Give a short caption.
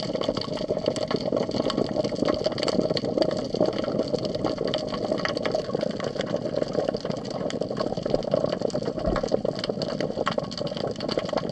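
Underwater ambience picked up by a submerged camera: a steady, muffled water rush with a dense, irregular crackle of fine clicks throughout.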